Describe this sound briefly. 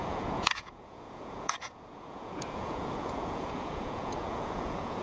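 Wind buffeting a GoPro's microphone as a steady low rush.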